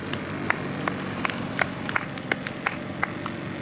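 Gas engine of a large RC Piper J-3 Cub model running at a steady low idle as the plane taxis on grass. A scatter of sharp, irregular clicks sits over the engine sound.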